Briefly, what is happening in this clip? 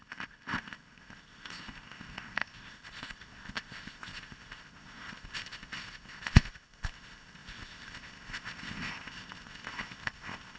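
Mountain bike rolling over a rough dirt and leaf-litter trail: tyre noise with irregular sharp clicks, knocks and rattles from the bike jolting over the ground.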